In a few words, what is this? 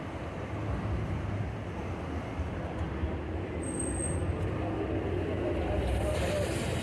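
subway train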